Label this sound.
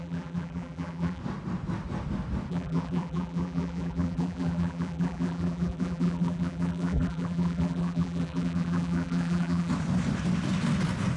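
steam train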